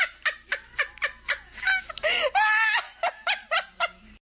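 A person laughing: a run of short rhythmic laughs, about four a second, with a longer high-pitched laugh in the middle, cut off abruptly near the end.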